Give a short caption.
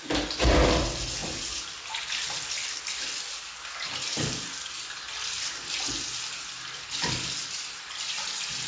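Bathroom sink tap running steadily while water is splashed onto a face to rinse off exfoliating gel, with irregular splashes.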